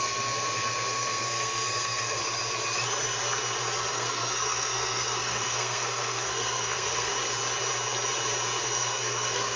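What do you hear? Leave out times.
Heavy cream poured faintly into a stainless steel mixing bowl.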